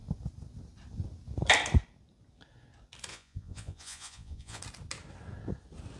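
Small parts and tools being handled on a wooden workbench: a sharp knock about one and a half seconds in, then a run of light clicks and rattles.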